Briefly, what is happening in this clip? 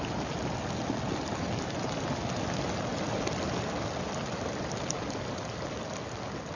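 Rain falling on grass and wet ground as it eases off: a steady hiss with scattered sharper drop ticks.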